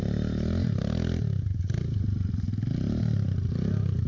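Small pit bike engine running at low speed, its revs rising and falling a couple of times.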